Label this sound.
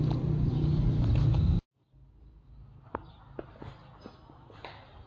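footsteps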